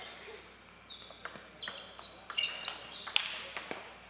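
Table tennis rally: the celluloid ball clicking sharply off the paddles and the table in quick alternation, roughly every half second, with short high squeaks from shoes on the hall floor.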